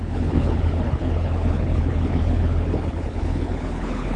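Semi truck's diesel engine idling steadily, with a steady rush of air as the flat trailer tire is filled through an air hose on its valve.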